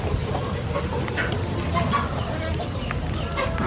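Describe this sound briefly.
Chickens clucking now and then over a steady low background noise.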